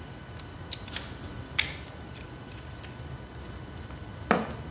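Light clicks of small metal hardware being handled, a few in the first two seconds, then one sharper knock about four and a half seconds in, over a steady low hum.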